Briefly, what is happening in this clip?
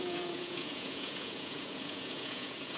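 Whole capelin frying in oil in a cast-iron pan, a steady sizzle.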